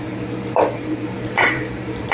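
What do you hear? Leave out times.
About ten short, sharp clicks at irregular intervals, as moves are stepped through one by one on a computer chess analysis board, over a faint steady electrical hum.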